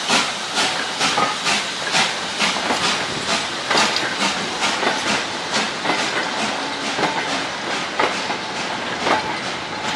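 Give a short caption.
Southern Railway S15 4-6-0 No. 506 steam locomotive working a goods train.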